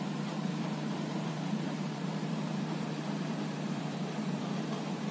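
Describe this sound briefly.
Steady low hum with an even hiss over it, unchanging, with no distinct events.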